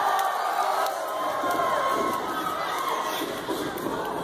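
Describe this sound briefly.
Wrestling crowd cheering and shouting, many voices yelling at once, loud throughout.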